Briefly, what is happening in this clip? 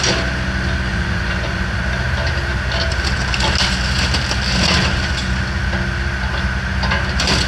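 Compact excavator running steadily while it tears apart a mobile home's wood framing and siding.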